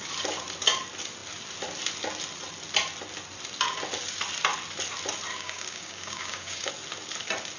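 Spice paste of onion, garlic, ginger, cumin and green chilli frying in oil in a nonstick wok, sizzling steadily as a spatula stirs and scrapes it across the pan every second or so. This is the masala being fried down (kosha) before more spices go in.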